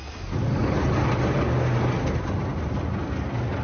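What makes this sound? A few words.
boat engine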